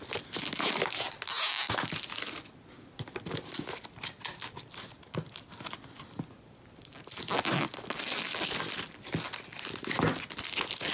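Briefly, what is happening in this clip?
Clear plastic shrink wrap being torn and peeled off a small cardboard earbuds box, crinkling. A few scattered taps and clicks come first.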